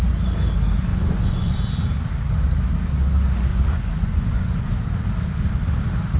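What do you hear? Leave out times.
Steady low rumble of motor scooter engines idling in stopped, packed traffic.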